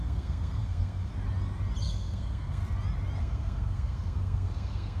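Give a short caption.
Small birds chirping in quick, repeated short high notes.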